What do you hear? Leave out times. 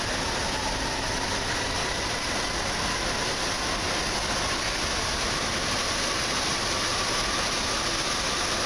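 Steady running noise heard inside a Sapporo Municipal Subway Namboku Line car, a rubber-tyred metro train under way.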